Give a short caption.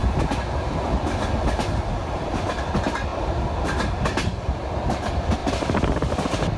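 Passenger train running along the line, heard from an open carriage window: a steady rumble of wheels on rail with clickety-clack as the wheels pass over rail joints at irregular intervals.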